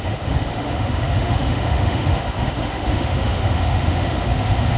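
Porsche Panamera Hybrid's engine idling, a steady low rumble heard from inside the cabin.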